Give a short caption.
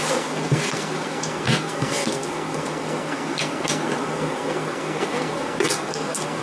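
Handling noise at a card-breaking table.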